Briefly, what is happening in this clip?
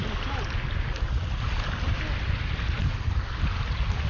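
Wind buffeting the microphone on a small open boat at sea, a steady low rumble over the sound of the sea.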